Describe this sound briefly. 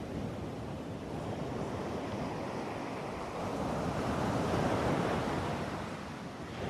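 Ocean surf as a steady masking sound bed.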